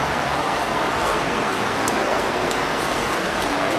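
A steady, even hiss of background noise, with a few faint ticks.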